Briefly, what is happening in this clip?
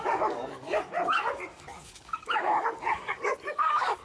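Dogs barking and yipping in quick, repeated bursts as they play-fight.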